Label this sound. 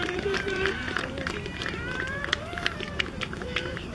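crowd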